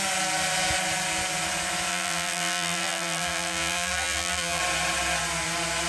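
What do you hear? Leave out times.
DJI Phantom 3 Standard quadcopter's four motors and propellers whining steadily in hover, the pitch wavering slightly as the rotor speeds adjust. It grows a little louder as the drone descends toward the listener.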